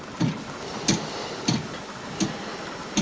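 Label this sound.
clock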